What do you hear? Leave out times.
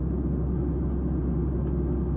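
Steady, loud rumble inside the cabin of a Boeing 737-800, its CFM56-7B engines running.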